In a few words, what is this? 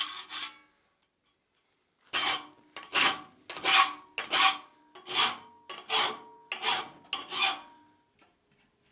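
hacksaw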